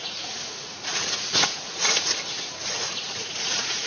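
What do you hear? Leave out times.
Dry fallen leaves rustling and crackling in irregular short bursts as monkeys move and forage over the leaf litter.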